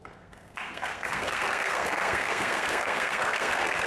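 Audience applauding: clapping breaks out about half a second in, builds quickly and then holds steady.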